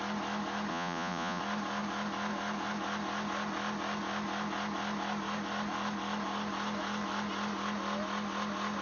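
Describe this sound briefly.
Honda Accord engine held at a steady high rev, with Mountain Dew and PBR beer in its crankcase in place of oil and its coolant drained, being run until it fails.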